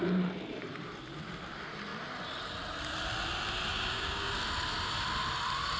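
Zipline trolley pulleys rolling along the steel cable, a steady whirr mixed with rushing air that grows louder about three seconds in as the ride picks up speed. A brief low bump just after the start.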